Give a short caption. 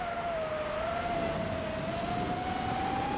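Tyro 99 FPV quadcopter's brushless motors and propellers whining in flight: a steady tone whose pitch drifts up and down with the throttle, over a rush of wind noise.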